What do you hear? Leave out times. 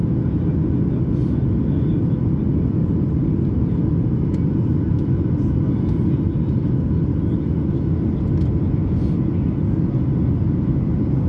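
Boeing 737 MAX 8 in flight, its CFM LEAP-1B engines and the airflow heard from inside the cabin as a steady, low, unbroken roar with a faint steady tone above it.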